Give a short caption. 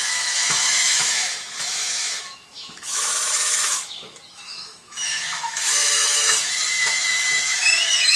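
Electric drive motors and gearboxes of a radio-controlled Bruder CAT D11 bulldozer running. They make a mechanical whine whose pitch keeps wavering as the speed and load change while it pushes its blade through the sandy material. The whine cuts out briefly several times as the dozer stops and starts.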